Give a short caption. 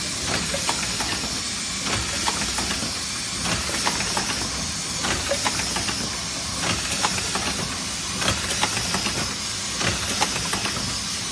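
Automatic tube filling and sealing machine running.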